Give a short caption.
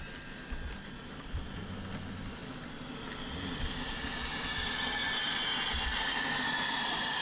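N gauge Class 321 model's DCC sound decoder playing the electric unit's traction motor whine through the model's small speaker, building up and getting louder as the unit accelerates away.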